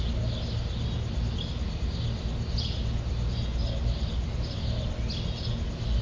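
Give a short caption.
Outdoor nature ambience of high chirping calls over a low rumble.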